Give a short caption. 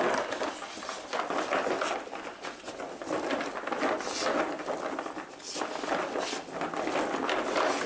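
Wine corks rattling and clattering against each other and the sides of a plastic box as a dog roots through them with its snout, searching for hidden food.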